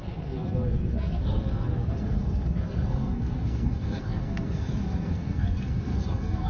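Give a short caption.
Airliner cabin noise during boarding.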